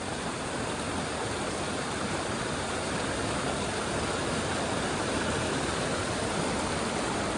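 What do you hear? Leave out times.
Mountain stream water rushing in a steady, even wash.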